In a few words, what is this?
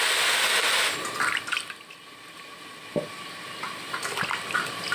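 water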